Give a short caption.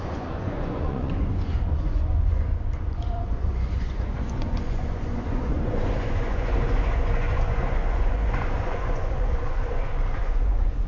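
Rumbling rush of a person riding down an enclosed tube slide, clothes rubbing along the tube wall.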